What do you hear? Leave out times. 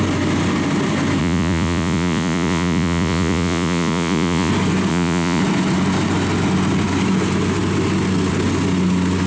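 Kubota DC70 combine harvester's diesel engine and threshing works running steadily under load while it cuts and threshes rice. It is a loud, continuous low drone that slowly swells and fades, with a busy mechanical rush above it.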